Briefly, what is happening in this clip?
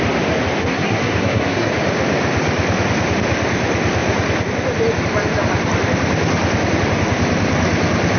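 Auto-rickshaw engine running steadily with a fast, even putter while the three-wheeler is worked out of deep mud, under a constant rushing noise.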